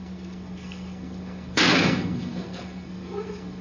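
A balloon bursting with a single loud bang a little under two seconds in, dying away over about a second, over a steady low hum.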